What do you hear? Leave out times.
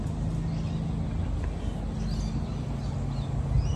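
Outdoor ambience: a few short bird chirps scattered over a steady low rumble.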